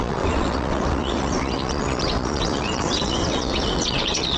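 Birds chirping over a steady outdoor hiss, the short chirps growing denser and louder towards the end.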